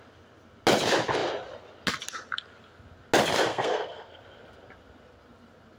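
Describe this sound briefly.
Fireworks going off.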